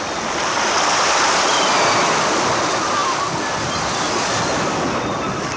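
Surf washing onto a sandy beach as a steady rush of noise, swelling loudest as a wave breaks about one to two seconds in, then easing.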